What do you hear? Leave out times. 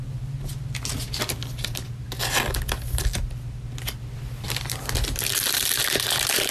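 Light rustles and clicks as a foil trading-card pack is picked up and handled.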